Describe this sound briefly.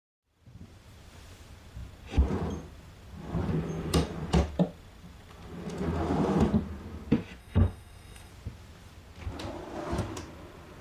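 Wooden drawers of a plywood router-table cabinet sliding open and shut on metal drawer runners several times, each run ending in sharp knocks as the drawer stops or closes.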